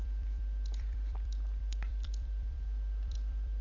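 A computer mouse clicking lightly several times, scattered irregularly, over a steady low hum.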